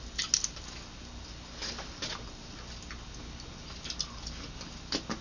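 Someone eating fried chicken wings close to the microphone: scattered small clicks and crackles from biting and chewing, over a faint steady hum.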